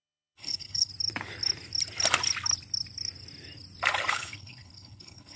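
Insects chirping in a steady, high, rapid pulse over calm lake water, with a few short splashes of a topwater lure worked across the surface, the loudest at about two and four seconds in. The sound cuts in after a moment of silence.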